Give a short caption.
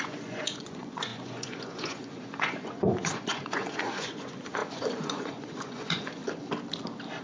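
Close-up eating sounds: soft gobi paratha flatbread being torn, bitten and chewed, with wet mouth noises and scattered small clicks.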